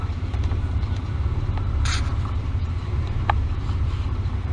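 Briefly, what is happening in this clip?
1999 Ford Explorer's 4.0L SOHC V6 idling cold at about 660 rpm, heard from the cabin; it is running rough and lean, which the owner believes is a vacuum leak.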